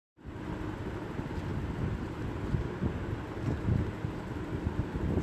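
Steady low rumbling background noise with no speech. It starts abruptly about half a second in and has most of its weight in the low end.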